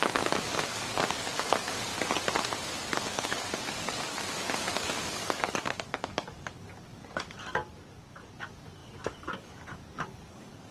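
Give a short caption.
Small wild black cherries pattering down onto a plastic tarp as the tree is shaken.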